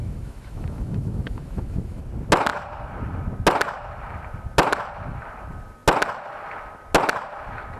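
Five 9 mm pistol shots from a Smith & Wesson M&P, fired one at a time about a second apart, each sharp and very loud. A steady low rumble of wind on the microphone runs under them.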